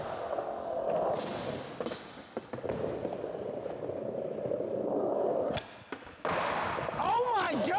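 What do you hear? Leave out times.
Skateboard wheels rolling over wooden ramps, broken by several sharp clacks of board pops and landings.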